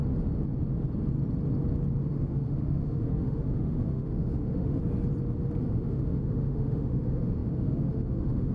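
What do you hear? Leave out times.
Airbus A330 cabin noise on the descent to landing, heard beside the wing: a steady jet-engine drone and rush of air.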